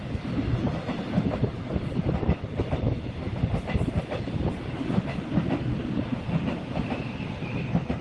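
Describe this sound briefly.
Korail Line 1 electric multiple-unit commuter train passing close by, a steady rumble with its wheels clattering over the rail joints.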